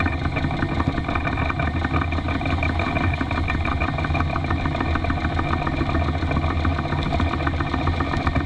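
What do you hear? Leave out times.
Miniature live-steam model of an Isle of Man locomotive running along its track, its exhaust beating in a steady, even rhythm with the clatter of its running gear, heard close from the front of the engine.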